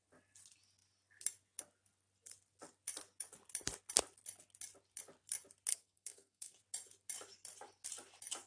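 Wire whisk clicking against the side of a glass bowl as it beats a wet wheat-flour batter. A few scattered clicks at first, then from about three seconds in a steady rhythm of roughly three clicks a second.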